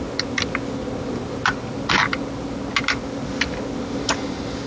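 Computer keyboard typing: a dozen or so irregular key presses, the loudest about two seconds in, over a faint steady low hum.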